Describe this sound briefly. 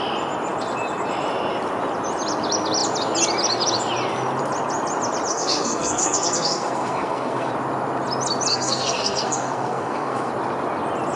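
Steady rush of a shallow river flowing over stones, with songbirds in the surrounding woods singing short, high, trilled phrases over and over.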